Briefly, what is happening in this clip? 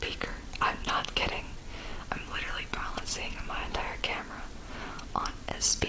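A woman whispering steadily close to the microphone, breathy syllables with sharp hissing 's' sounds.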